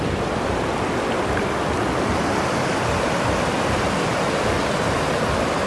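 Muddy floodwater of a creek in spate rushing past, a steady even rush of water.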